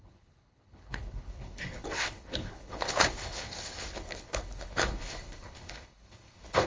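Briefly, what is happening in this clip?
Trading-card packaging being handled and torn open.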